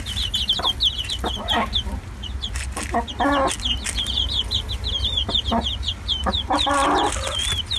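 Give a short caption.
Polish Tolbunt chicks peeping in rapid, high, near-continuous chirps, with their broody Salmon Faverolles mother hen giving short low clucks several times.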